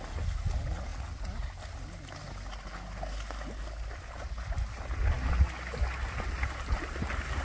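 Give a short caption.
Water buffalo herd moving through wet brush and mud: a steady rustling, splashing noise of their steps, over a low rumble.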